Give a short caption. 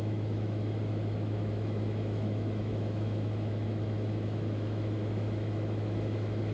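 Light aircraft's piston engine and propeller heard from inside the cabin: a loud, steady drone.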